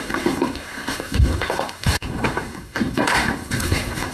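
Flour being poured from a paper bag into a glass mixing bowl: faint rustling of the paper bag, with a short, sharper rustle or knock about three seconds in.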